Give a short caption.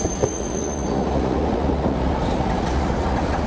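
Nagasaki streetcars rolling through a curved track junction: steel wheels squeal high and steady on the curves in several short spells, over a continuous rumble and clatter of wheels on the rails.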